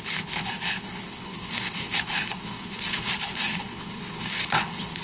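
Kitchen knife slicing lettuce on a wooden cutting board: a quick run of crisp cuts, each ending on the board, with one sharper knock about four and a half seconds in.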